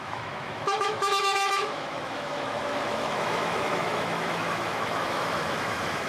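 A container tractor-trailer driving past, its engine and tyre noise swelling and then holding steady. A horn sounds once about a second in, for about a second.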